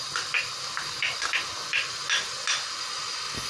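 Chopped onion frying in hot oil in a stainless steel pot: a soft, steady sizzle with scattered crackles and pops over the first three seconds, then just the sizzle.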